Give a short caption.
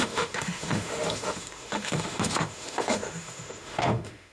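Plastic B-pillar trim panel of a car being jerked loose by hand: a run of clicks and knocks.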